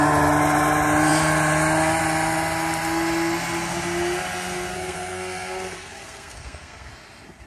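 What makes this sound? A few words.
snowmobile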